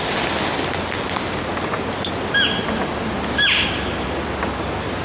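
Three short, high cow-elk mews, each dropping in pitch at its tail: one at the very start, then two about a second apart near the middle. A few faint clicks fall between them.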